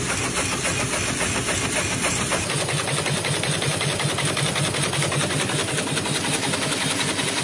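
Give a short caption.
Match-splint cutting machinery running with a fast, steady clatter.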